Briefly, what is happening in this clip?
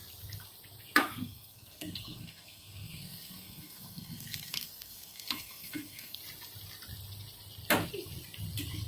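Masala vadas sizzling as they deep-fry in hot oil, with faint scattered crackles.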